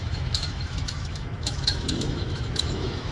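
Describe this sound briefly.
Nunchaku being swung.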